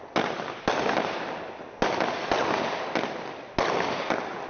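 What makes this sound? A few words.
fireworks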